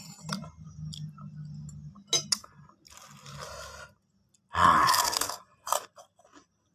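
Close-miked mouth sounds of a person eating spicy noodle soup: chewing with wet smacks and clicks over a low steady hum in the first half. About four and a half seconds in comes one loud breathy rush of air, lasting under a second, then a few more chewing clicks.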